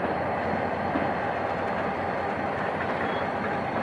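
Passenger train coaches rolling past on the rails: a steady rumble of wheels on track.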